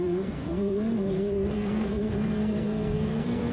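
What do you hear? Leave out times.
Small two-stroke minibike engine heard from on board, revving up and backing off again and again as it is ridden round a motocross track.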